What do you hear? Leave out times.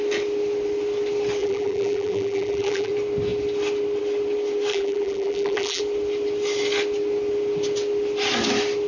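Pine boards being handled on a wooden workbench: a few scattered light knocks and rubs as they are slid and set down.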